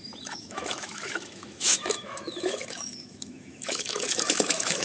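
Water splashing and dripping in a bucket of soaking banana peels as they are handled. One sharp splash comes about two seconds in. Near the end there is a longer, denser rush as water and peels are poured into the bucket.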